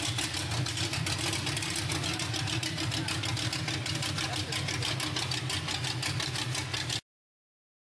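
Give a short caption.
Austin gasser hot rod's engine idling loudly and steadily, an even, rapid exhaust beat with no revving, as the car creeps forward at walking pace.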